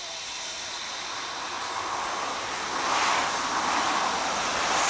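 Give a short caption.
Narrow-gauge Beyer Peacock 0-6-0 tank steam locomotive approaching at low speed, its exhaust beats growing steadily louder.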